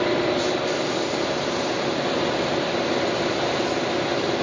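Steady hiss of a compressed-air spray gun spraying finish onto wooden furniture, over the constant hum of a spray-booth exhaust fan.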